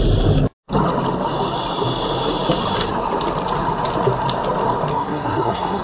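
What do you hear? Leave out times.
Scuba diver breathing underwater through a regulator.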